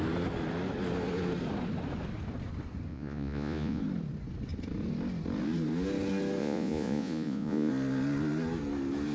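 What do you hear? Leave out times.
Motocross bike engine under hard riding, revving up and falling off again and again as the throttle is worked through acceleration, shifts and throttle-offs.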